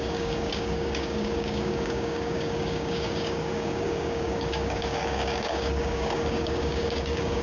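Thermal stencil paper being handled and separated, with small rustles and clicks, and one sharper click about five and a half seconds in as the stencil copier's lid is opened, over a steady hum.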